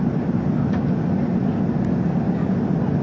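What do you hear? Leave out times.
Steady, loud drone of an airliner cabin in flight, heavy in the low rumble.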